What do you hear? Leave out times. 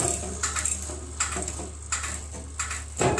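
A mountain bike's rear wheel and drivetrain spinning in a work stand, cranked by hand: a steady ratcheting buzz from the freehub and the running chain.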